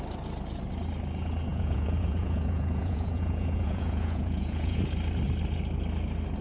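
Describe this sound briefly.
The diesel engine of an M939A2 military cargo truck idling steadily.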